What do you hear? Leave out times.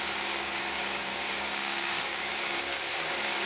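Two corded rotary hammers, a Bosch and a Makita, running together as they drill into concrete blocks: a loud, steady motor and hammering din.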